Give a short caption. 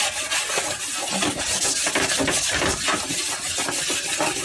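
Chalk pastel rubbed back and forth on paper, a steady scratchy scraping made of many quick strokes.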